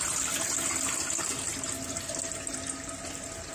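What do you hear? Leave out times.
Water draining and trickling out of a strainer full of freshly washed bathua greens, the splashing gradually tapering off.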